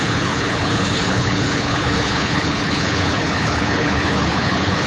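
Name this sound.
excavator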